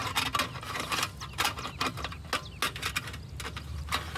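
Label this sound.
pump handling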